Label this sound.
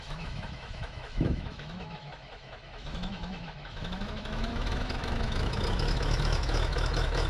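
snow groomer engine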